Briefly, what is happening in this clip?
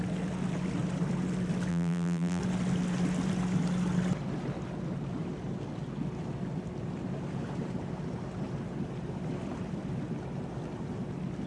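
Engine of a 32-foot cabin cruiser running at steady cruising speed, a constant low drone over a hiss of water and wind.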